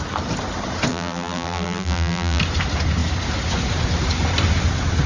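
Engine and road rumble heard from inside a van's cabin as it drives slowly, stepping up in loudness about two seconds in, with a few light knocks.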